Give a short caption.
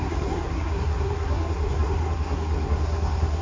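2013 Dodge Challenger's 6.4-litre HEMI V8 idling steadily at about 1,250 rpm. The car has a reported misfire at idle, logged on cylinder 3.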